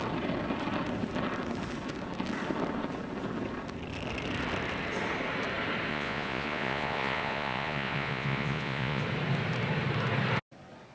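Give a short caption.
Falcon 9 first stage's nine Merlin engines running during ascent shortly after liftoff, heard from the ground as a steady rumbling roar.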